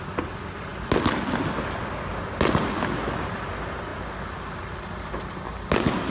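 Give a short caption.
Aerial firework shells bursting overhead.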